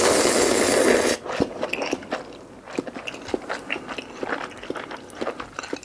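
A person slurps a mouthful of malatang noodles into the mouth with a loud rushing sound lasting about two seconds, then chews them, with many small mouth clicks.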